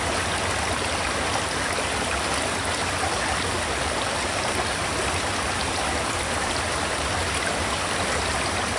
The river flow @ Vrazji prolaz, Skrad.